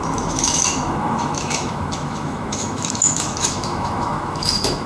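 Small metal screwdriver bits clicking and rattling as they are slotted back into the handle of a compact screwdriver, a run of light scattered ticks with one sharper click about three seconds in.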